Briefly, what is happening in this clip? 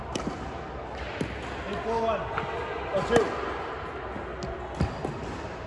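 Pickleball rally: a plastic pickleball popping off hard paddles and bouncing on a hardwood court, sharp hits at irregular intervals, echoing in a large hall, with players' voices in between.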